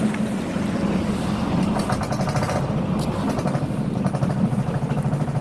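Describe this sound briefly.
A boat engine running steadily at a constant pitch.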